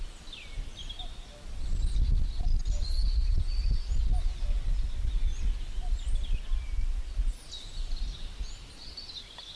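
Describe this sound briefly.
Birds chirping and trilling.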